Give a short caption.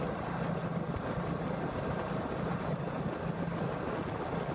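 Royal Enfield Bullet 500 single-cylinder engine running steadily as the motorcycle is ridden, under a constant rush of noise.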